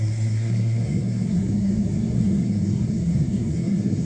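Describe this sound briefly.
A 1967 Plymouth Barracuda Formula S's 383 big-block V8, fitted with a replacement camshaft, idling steadily.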